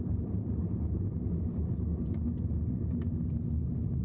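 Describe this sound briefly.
Car cabin noise while driving: a steady low engine and tyre rumble. It dips briefly.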